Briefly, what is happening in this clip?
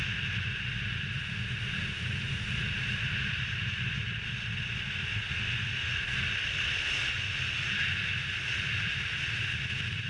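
Adventure motorcycle engine running steadily at cruising speed, heard through a helmet-mounted camera's microphone with wind rush over it.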